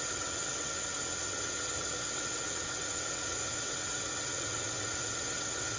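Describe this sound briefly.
A small motor running steadily, with an even hiss and a high whine that do not change.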